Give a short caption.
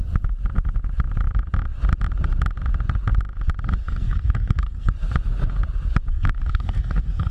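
K2 skis running downhill on packed, groomed snow: the edges rasp and scrape continuously while wind buffets the low, boot-mounted camera's microphone in a loud, steady rumble.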